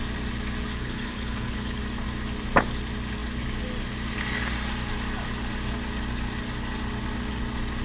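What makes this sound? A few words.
kitchen tongs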